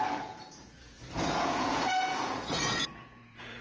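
A heavy wooden kitchen hutch loaded with glasses and dishes is dragged across a floor in two bouts of scraping, with the glassware on its shelves rattling and clinking. The second bout ends in a short squeal about three seconds in.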